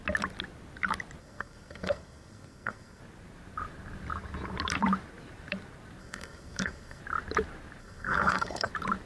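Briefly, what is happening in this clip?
Seawater sloshing and gurgling against a camera bobbing half-submerged at the surface, with irregular sharp pops and short splashes.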